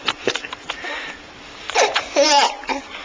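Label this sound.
baby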